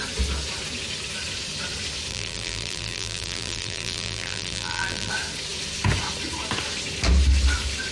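French fries frying in hot oil, a steady hiss. Two sharp clicks about six seconds in and again a second later.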